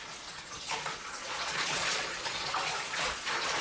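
Kitchen tap running into a stainless steel sink as bok choy is rinsed by hand, water splashing irregularly over the leaves.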